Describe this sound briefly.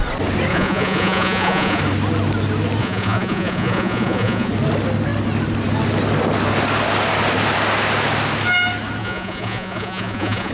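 Small waves washing onto a sandy beach, with wind on the microphone and indistinct voices in the background.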